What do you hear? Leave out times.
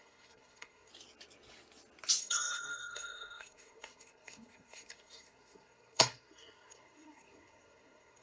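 Trading card packs and cards being handled: soft rustling of wrappers and small clicks of cards being sorted.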